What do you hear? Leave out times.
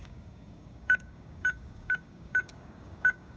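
Linear AE-100 telephone entry keypad beeping as a phone number is keyed in: nine short beeps of one and the same pitch, one per key press, at uneven intervals.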